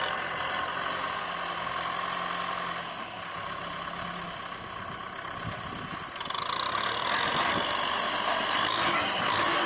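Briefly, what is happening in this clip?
Kubota M6040SU tractor's diesel engine running under load while it pulls a disc plough through dry soil, with scattered clatter from the discs and clods. The engine note shifts abruptly a few times.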